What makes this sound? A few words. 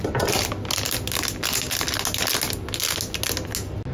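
wrapping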